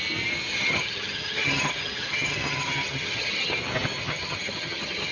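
Angle grinder disc grinding on a motorcycle exhaust muffler: a steady, high-pitched metal-on-metal screech that wavers slightly in pitch as the disc is pressed on.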